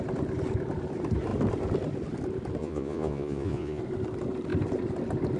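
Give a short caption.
A fishing boat's engine running steadily, a constant hum. A few short knocks come through over it.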